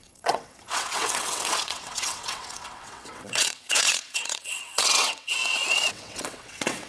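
Hand-tool work on an engine: metal clinks, clicks and knocks of wrenches and bolts, with a spell of hissing noise about half a second in and a short squeak a little after the middle.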